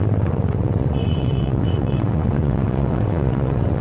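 Royal Enfield Bullet motorcycle's single-cylinder engine running on the move, with wind buffeting the microphone. About a second in, a horn beeps: one longer beep, then two short ones.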